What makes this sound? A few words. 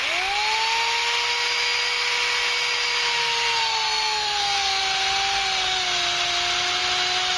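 electric chainsaw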